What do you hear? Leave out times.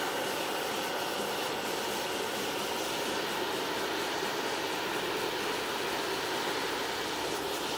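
Butane gas torch running, a steady, even hiss of its flame.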